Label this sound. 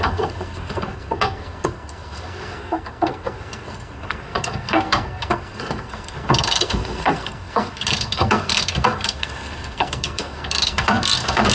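ratchet wrench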